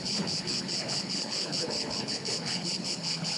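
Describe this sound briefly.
Dense chorus of singing insects.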